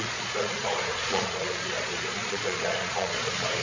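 Steady hiss of water circulating in a koi tank, with faint low voices murmuring under it.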